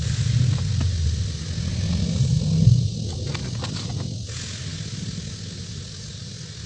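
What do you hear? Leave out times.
Warm gold-bearing acid solution fizzing with a steady faint hiss as its foam settles.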